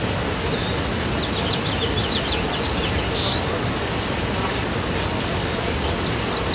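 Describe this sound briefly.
Outdoor ambience: a steady hiss of background noise.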